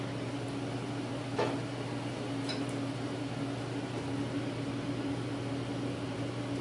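Steady hum of a shop heater running, with one light click about one and a half seconds in and faint metallic ticks near three seconds.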